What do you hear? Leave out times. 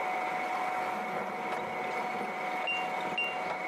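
Airbus A330-300 jet engines heard from inside the cabin, whining steadily while the plane taxis, with scattered clicks and knocks.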